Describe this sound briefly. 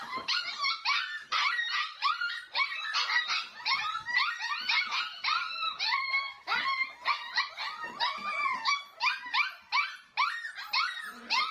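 A litter of young puppies whining and yelping together.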